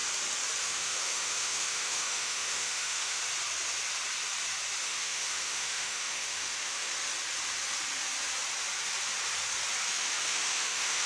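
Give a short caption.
Micro Ace N-gauge model train running on the layout's track.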